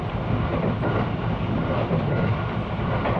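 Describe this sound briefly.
Train running on the line, heard from inside the carriage: a steady rumble with wheels clicking over the rail joints again and again.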